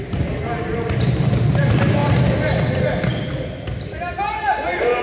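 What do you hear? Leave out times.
Basketball being dribbled on a hardwood gym floor, a run of sharp bounces, amid the overlapping voices of players and spectators in the gym.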